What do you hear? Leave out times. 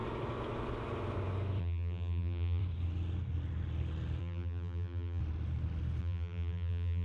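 Large farm tractor engine running steadily under load while pulling a field cultivator, slowly growing louder.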